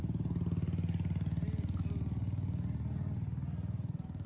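A motor vehicle's engine running steadily, with a fast even pulse.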